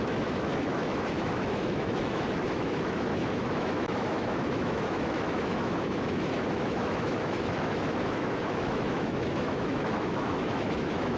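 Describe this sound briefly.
Steady wind and tyre-on-road rush from a vehicle travelling at highway speed, with no engine note standing out.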